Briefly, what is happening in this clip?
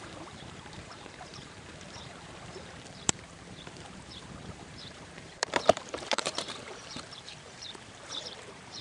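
Thick tomato soup base poured from a plastic bag into a stainless-steel hot pot.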